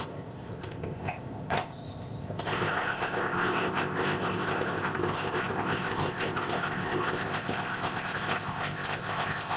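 A few clicks from the plastic lid of an iced coffee tumbler, then from about three seconds in a steady rapid rattle as the iced coffee is stirred, the last pieces of ice knocking inside the plastic tumbler.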